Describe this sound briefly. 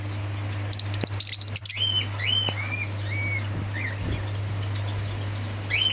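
Lovebirds chirping: short, high, arched chirps scattered throughout, often in quick pairs or runs of three or four. A steady low hum runs underneath.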